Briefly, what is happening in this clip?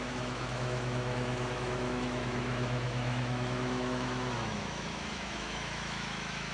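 Toro zero-turn riding mower engine running.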